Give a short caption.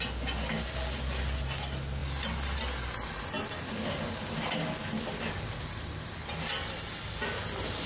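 Beef burger patties sizzling on a kettle grill grate, with a metal spatula scraping and clicking against the grate bars as the patties are slid over to the indirect zone.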